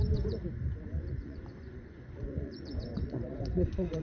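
Distant voices of players calling across the field, with a small bird chirping in quick runs of short high notes and wind rumbling on the microphone. A couple of sharp clicks come near the end.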